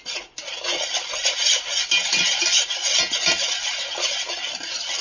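Metal teaspoon stirring salt and sugar into water in a stainless steel saucepan, scraping and clinking against the bottom and sides as the granules dissolve into a brine, with a short pause about half a second in.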